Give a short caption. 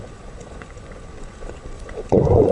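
Muffled water noise picked up by a camera in an underwater housing.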